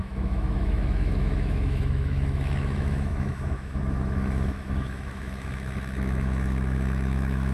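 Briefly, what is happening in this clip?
Mahindra Arjun 555 tractor's diesel engine running steadily under load as it pulls a loaded trailer uphill. It grows louder as it comes close and passes.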